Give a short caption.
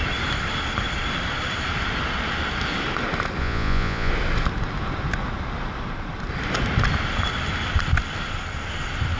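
Wind rushing over a wrist-mounted camera's microphone during a skydive descent, swelling and easing in gusts, with a few short knocks and a faint high whistle that comes and goes.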